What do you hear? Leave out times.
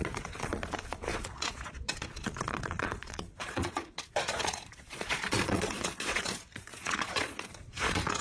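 Dry crust on a heart-shaped slime cracking and crunching as hands squeeze and break it, a loud, dense run of crackles and snaps.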